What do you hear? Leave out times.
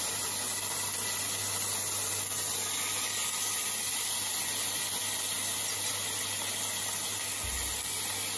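Chicken breasts frying in oil in a non-stick saucepan, a steady hissing sizzle. A steady low hum runs underneath, from the induction cooktop.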